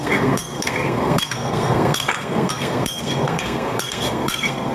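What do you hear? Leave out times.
A spoon knocking and scraping against a small ceramic bowl as egg yolks are emptied from it.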